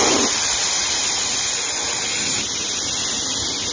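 Helium rushing from a helium cylinder's nozzle into a foil number balloon as it inflates: a steady, high-pitched hiss.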